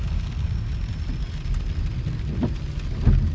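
Steady low rumble inside a car's cabin in slow traffic, with light rain on the car, and a short thump near the end.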